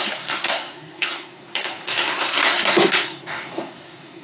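Handling noise from a handheld camera being moved: a string of short, soft rustling and scuffing sounds over a faint steady hum.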